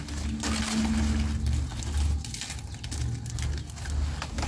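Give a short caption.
Irregular rustling and crinkling of something being handled, with a few sharper clicks and knocks along the way.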